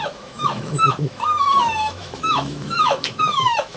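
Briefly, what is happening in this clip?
Shar-Pei puppy whimpering: a quick run of about a dozen high, thin whines, most of them falling in pitch, two of them drawn out.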